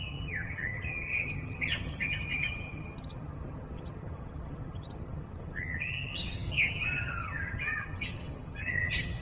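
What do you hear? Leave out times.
A bird singing in three bouts of quick, varied chirping phrases over a steady low rumble.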